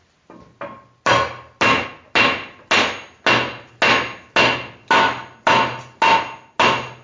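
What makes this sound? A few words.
wood tapping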